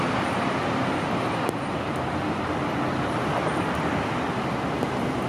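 Steady traffic noise on a rain-wet city street, with buses and a fire engine running. A sharp click comes a little under one and a half seconds in, and a fainter one about four and a half seconds in.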